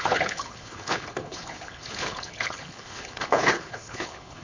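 Fresh red chillies being washed by hand in a steel basin of water: light splashing and dripping, with a few short knocks now and then.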